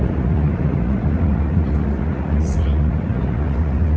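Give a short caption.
Steady low background rumble with faint, muffled voices.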